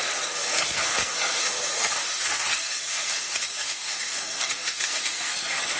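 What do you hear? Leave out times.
Compressed-air blow gun blowing a steady hiss into a lawn mower's drive-belt and pulley housing, clearing out packed grass clippings.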